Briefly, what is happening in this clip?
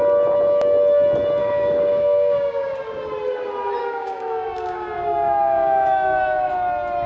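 Outdoor civil-defense warning siren sounding a steady two-tone wail.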